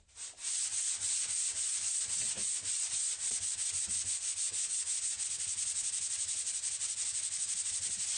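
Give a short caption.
A steel plate is rubbed back and forth by hand on a strip of abrasive cloth to flatten it, making a steady rasping scrub in quick even strokes. It comes in three runs with two short pauses, and a thump as the plate is set down just before the first run and again in the first pause.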